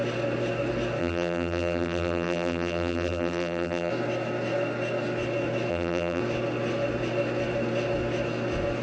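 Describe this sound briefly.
Grizzly lathe running at a steady speed, its motor giving an even hum with several steady whining tones.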